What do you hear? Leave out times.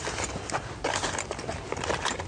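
Bushcraft kit being packed by hand into small nylon and canvas pouches: irregular rustling and scraping of the fabric, small metal items clinking together, and a pouch zip being worked.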